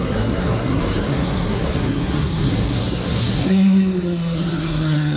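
Racing motorcycle engine running hard on track over steady rushing noise. About four seconds in the revs drop as the bike slows for a corner, then climb again as it accelerates out.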